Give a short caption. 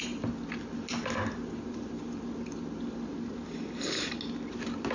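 Close-up eating sounds: quiet chewing of oatmeal and banana, with a metal spoon clinking now and then against a glass bowl in scattered sharp clicks.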